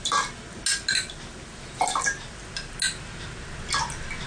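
A metal tablespoon clinks against a cup and a glass jar, about six light, sharp clinks spread irregularly over a few seconds, as spoonfuls of water are scooped and poured into the jar.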